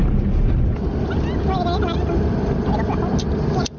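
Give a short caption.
Steady road and engine noise heard inside a moving vehicle's cabin.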